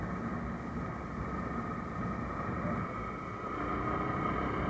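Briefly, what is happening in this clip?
Motorcycle engine running at road speed, with wind rumbling on the microphone.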